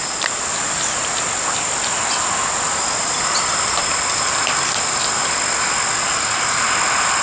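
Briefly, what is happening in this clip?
Insects trilling steadily at two high pitches, with a dozen or so short sharp clicks and taps scattered through.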